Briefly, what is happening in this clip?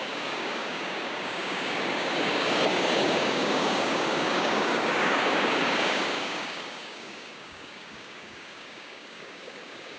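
Ocean waves breaking and washing up on a beach.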